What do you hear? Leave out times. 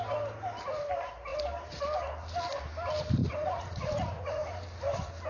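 A pack of beagles baying on a rabbit's track at a distance: a steady run of short yelping calls, running the line. Dry brush crackles close by.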